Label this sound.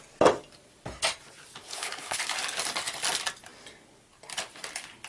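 plastic wrap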